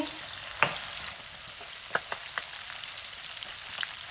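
Potato pieces shallow-frying in hot oil in a wok, a steady sizzle, half-fried and being turned onto their other side. A few sharp knocks of a wooden spatula against the pan as they are turned.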